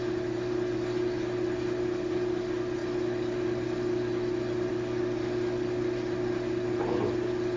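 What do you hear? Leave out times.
Front-loading washing machine on its final spin, the motor and drum whirring steadily.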